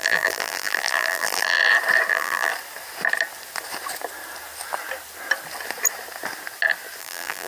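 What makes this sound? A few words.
brush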